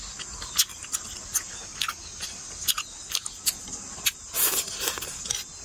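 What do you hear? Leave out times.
A person eating noodle soup: repeated slurps of noodles, chewing, and small clicks of chopsticks and a spoon against the ceramic bowl.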